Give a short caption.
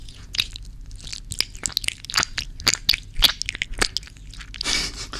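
Hands rubbing over the ears of a binaural ASMR microphone, heard right at the ear as dense, irregular crackling and scratching.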